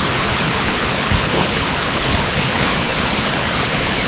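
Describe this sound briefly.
Steady, even rush of a creek's flowing water.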